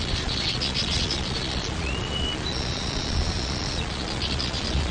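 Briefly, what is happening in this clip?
Male baya weaver singing at its nest.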